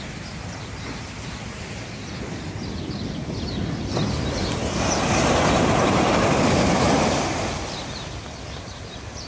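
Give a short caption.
Small sea waves breaking and washing up a sandy shore.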